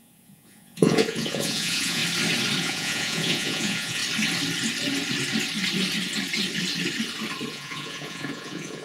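Running water, a steady rush that starts suddenly about half a second in and stops abruptly near the end.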